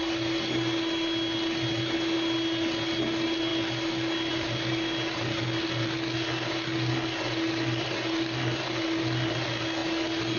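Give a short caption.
Electric hand mixer running steadily, its beaters whipping egg yolks and sugar in a plastic bowl until the mixture turns pale. The motor's whine holds one pitch.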